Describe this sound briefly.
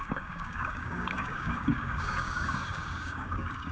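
Scuba diver breathing through a regulator underwater.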